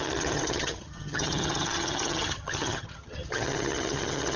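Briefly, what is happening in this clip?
M249 gel blaster firing on full auto.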